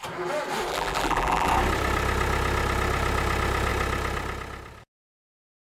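An engine starting, then running steadily before fading out about four and a half seconds in.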